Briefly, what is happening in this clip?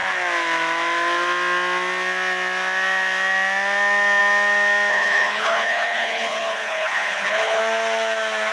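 Master Mechanic oscillating multi-tool running with a steady buzzing hum as its worn blade cuts along the glued-in bellows of a wooden cuckoo clock case.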